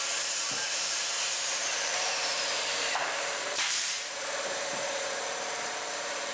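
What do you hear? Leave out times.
Steady, loud machine noise, a hiss with a steady hum, broken by a few brief knocks.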